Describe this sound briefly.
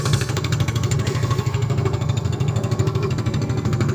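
Small engine of a hookah-diving air compressor running steadily with a fast, even pulse, feeding air down the divers' hoses.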